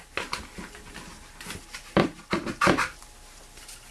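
A wet wipe being pulled from its pack and handled: a few soft clicks and rustles, the loudest a little past halfway.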